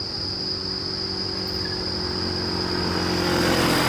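Street traffic: a low engine hum under a steady high-pitched insect drone. The engine noise grows louder near the end as a motorcycle comes close.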